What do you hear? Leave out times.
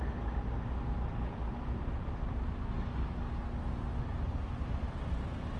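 Semi-truck diesel engines running steadily.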